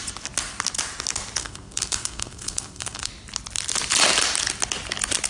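Clear plastic wrapping being picked at and peeled off a cube by fingers: sharp crinkling and crackling, denser and louder from about three and a half seconds in.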